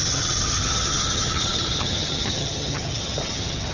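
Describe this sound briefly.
Outdoor ambience: a steady hiss over a low rumble.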